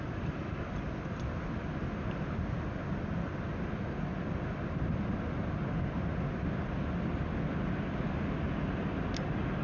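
VL11M electric locomotive hauling a freight train, giving a steady low rumble of running gear and machinery. There is one sharp click near the end.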